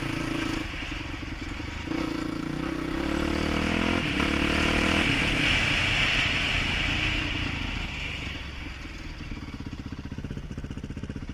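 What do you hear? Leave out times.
Dirt bike engine under way.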